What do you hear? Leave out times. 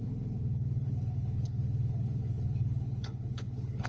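Car engine and tyre noise heard from inside the cabin while driving slowly, as a steady low hum with a few faint clicks.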